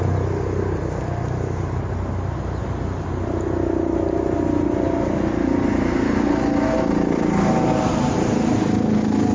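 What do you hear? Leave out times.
Road traffic noise.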